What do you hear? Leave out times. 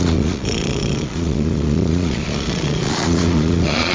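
Domestic cat purring quietly while being scratched on the head and neck.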